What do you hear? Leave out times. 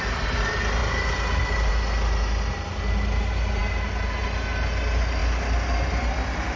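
Carraro Compact V75 tractor's Deutz diesel engine running, with a thin whine over the low rumble that shifts a little in pitch.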